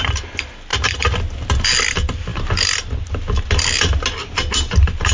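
Socket ratchet wrench clicking in repeated strokes about a second apart, tightening lock nuts onto the bolts that join a steel axle support and yoke.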